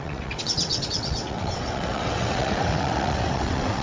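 A bird chirps briefly, a rapid run of high notes about half a second to a second in; then the steady rush of road traffic swells gradually and holds.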